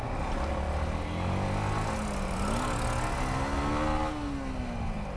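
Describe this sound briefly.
Motorcycle engine running under way, most likely the Yamaha MT-15's 155 cc single-cylinder.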